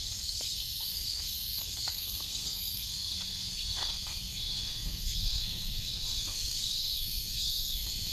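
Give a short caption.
Dense, steady, high-pitched chorus of insects, with a higher layer that pulses.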